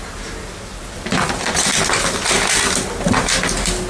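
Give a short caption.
A kitten's claws scratching and scrabbling on a scratching board as it climbs it.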